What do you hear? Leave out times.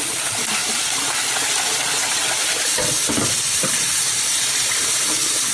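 Kitchen tap running in a steady stream into a stainless steel sink and over crayfish being rinsed in a pot, with a few short knocks along the way.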